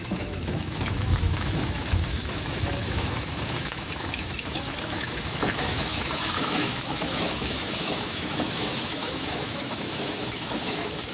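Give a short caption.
Raw mutton pieces sizzling in hot rendered fat in a steel karahi, stirred and scraped with a metal spatula: the meat has just gone into the fat to sear. The sizzle is steady throughout, with the clatter of the spatula on the pan.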